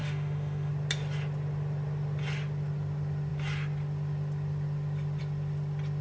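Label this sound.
spoon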